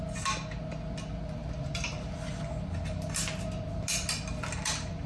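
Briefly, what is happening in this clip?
Hydraulic brake hoses being pushed by hand through a triathlon bike's aerobars and frame, with the routing guides taken out. Scattered light clicks and rustles of hose against the bars and tubes, irregular, over a low steady hum.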